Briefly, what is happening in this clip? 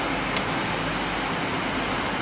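Steady din of heavy construction machinery running on a large building site.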